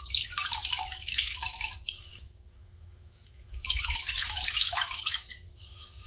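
Lemon juice dripping and trickling from a hand-held citrus press into a pot of liquid, in irregular patters. The drips stop for about a second around the middle, then start again.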